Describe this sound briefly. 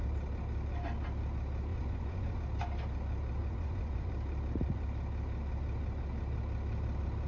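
Dump truck's diesel engine idling steadily with a deep, even hum. A few light knocks sound over it.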